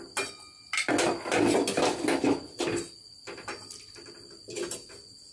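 Metal spoon and utensils clinking and scraping against a pan and dishes as the freshly cooked egg curry is served, a run of irregular clatters that is loudest about one to two seconds in. A faint steady high whine runs underneath.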